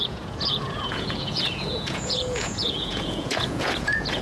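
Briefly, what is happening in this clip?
Birds chirping and twittering outdoors, many short high chirps throughout.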